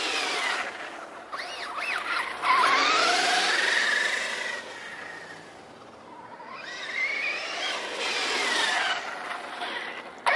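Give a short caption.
Traxxas Stampede 4x4 VXL RC monster truck's brushless electric motor and gears whining on a 3-cell 11.1 V LiPo, sweeping up and down in pitch as the truck accelerates and slows. There are about five surges of speed, with quieter gaps between them.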